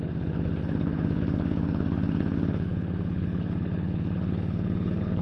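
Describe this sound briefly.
Motorcycle engine running at road speed, heard from a camera on the rider's helmet.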